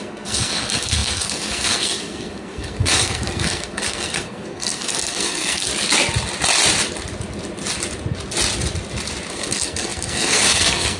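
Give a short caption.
Clear plastic packaging crinkling and rustling as a folded suit is handled and unwrapped, in irregular bouts.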